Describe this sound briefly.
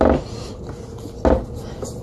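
Deck of tarot cards handled and shuffled in the hands, with five short, sharp knocks spread through it.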